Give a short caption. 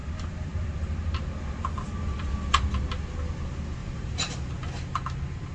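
Scattered light clicks and taps from a shower hose's threaded fitting being handled and hand-tightened onto a handheld shower head, over a steady low hum.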